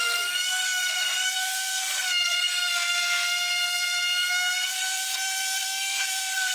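Electric orbital sander running against the wooden birdhouse, a steady high-pitched whine that holds its pitch.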